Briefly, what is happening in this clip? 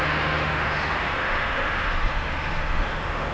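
Small diesel shunting locomotive running as it moves off with an open freight wagon.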